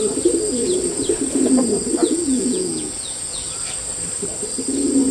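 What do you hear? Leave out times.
Birds calling.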